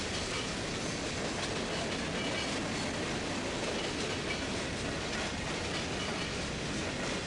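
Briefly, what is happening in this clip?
Freight cars, boxcars and covered hoppers, rolling past close by on steel rails: a steady rumble of wheels on track.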